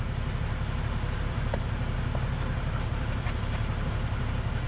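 Semi truck's diesel engine idling, heard from inside the cab as a steady low rumble. A couple of faint ticks come about two seconds in.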